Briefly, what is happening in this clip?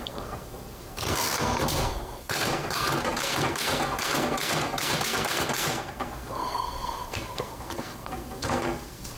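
1938 Royal DeLuxe manual portable typewriter being typed on: quick runs of sharp keystroke clacks with short pauses between words, and carriage returns between the lines.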